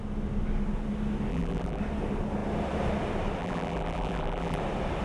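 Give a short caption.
Cabin running noise of a TRA EMU700 electric multiple unit travelling at speed: a steady rumble with a low hum, and irregular clicks of the wheels over the track.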